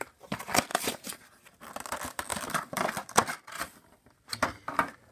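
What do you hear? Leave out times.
Cardboard and plastic toy packaging being torn open and crinkled by hand, in irregular crackly bursts with short pauses.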